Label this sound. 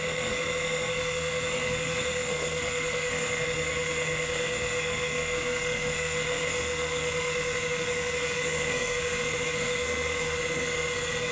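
toy helicopter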